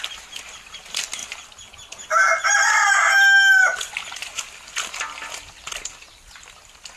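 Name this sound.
rooster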